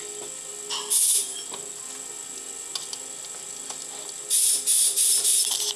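Ratchet wrench on the Parsun four-stroke outboard powerhead, bolts being run down: one short burst of ratcheting about half a second in, then a quick run of four or five bursts and a few sharp clicks near the end.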